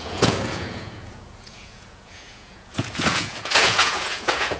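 A mobile phone put down hard on a wooden desk: a sharp thump about half a second in that fades quickly. From about three seconds in comes a cluster of louder knocks and rustles.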